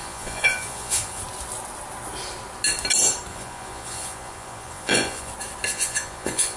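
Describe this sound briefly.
Table knife and fork clinking and scraping on a plate while cutting a pan-fried cep (penny bun) mushroom: a scatter of sharp clinks.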